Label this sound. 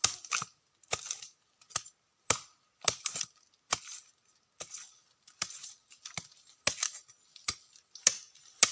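machete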